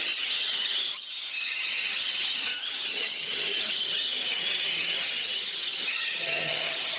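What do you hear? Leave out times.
Many small caged parakeets chirping and chattering at once: a dense, continuous din of high calls.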